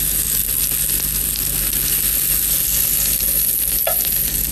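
Plantain waffle batter sizzling as it is poured onto the hot, greased plates of a waffle iron: a steady hiss with a few small crackles, and a thump near the end.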